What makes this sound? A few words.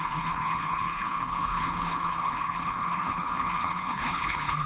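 race car engine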